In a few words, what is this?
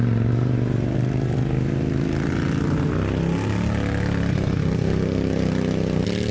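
vehicle engine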